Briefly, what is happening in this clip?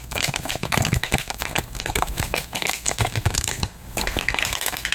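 Plastic snack packet crinkling as it is squeezed and rubbed between the fingers, a dense crackle.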